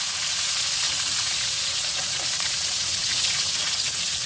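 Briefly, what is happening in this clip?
Tilapia pieces frying in hot oil in a wok.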